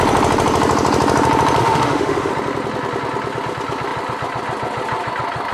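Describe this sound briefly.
Single-cylinder diesel generator engine running on kerosene under heavy load, with a steady, rapid firing beat.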